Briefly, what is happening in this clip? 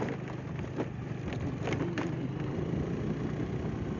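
Motorcycle engine running steadily while it is ridden.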